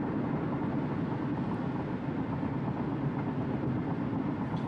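Steady road and engine noise inside a Toyota Prius cabin, cruising at about 60 mph with the petrol engine running.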